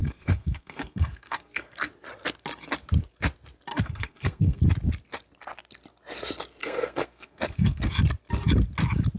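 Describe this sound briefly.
Close-miked chewing and slurping of spicy jjolmyeon noodles, with many short wet mouth clicks and the low thuds of chewing throughout.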